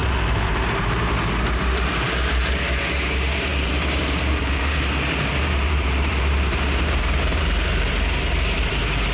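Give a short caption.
Street traffic at close range: light diesel trucks pulling away and driving past.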